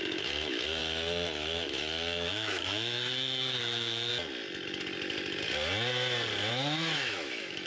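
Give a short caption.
Two-stroke chainsaw cutting into the trunk of a standing tree, mostly running steadily under load.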